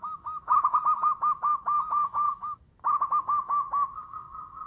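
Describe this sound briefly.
Zebra dove (perkutut) cooing.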